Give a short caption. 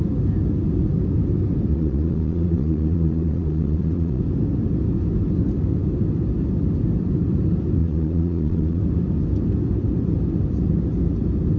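Steady low rumble of airflow and engines inside the economy cabin of an Airbus A320neo with Pratt & Whitney PW1100G geared turbofans, descending with its wing speedbrakes raised.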